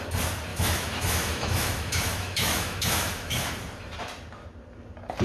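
Pit bull licking and chewing a raw rack of lamb chops in a steel bowl, with wet mouth strokes about twice a second, then one loud knock near the end as the meat is dragged against the bowl.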